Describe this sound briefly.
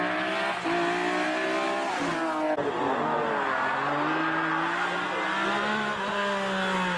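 Rally cars passing one after another, engines revving hard and rising and falling in pitch through gear changes.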